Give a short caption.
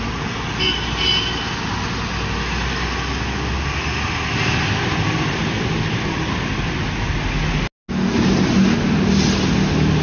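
Roadside traffic with buses driving past, their engines rumbling, loudest just after the first break.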